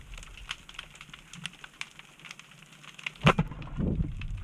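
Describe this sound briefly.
Underwater sound: scattered crackling clicks.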